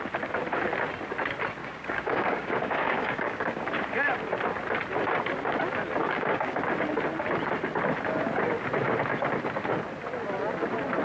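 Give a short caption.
A horse-drawn wagon train on the move: many horses' hooves and wooden wagons clattering over rough ground in a dense, unbroken rattle of knocks.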